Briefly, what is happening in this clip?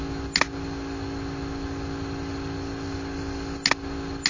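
Computer mouse button clicks, about two dozen sharp clicks, some single and some in quick runs of two to four, over a steady low hum.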